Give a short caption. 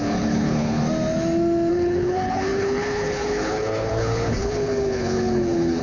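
Late Model stock car's V8 engine heard from inside the cockpit at race pace.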